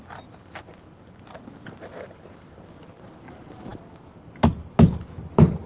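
Claw hammer driving a roofing nail through an asphalt shingle and drip edge: three sharp strikes about half a second apart near the end, after a few seconds of faint handling ticks.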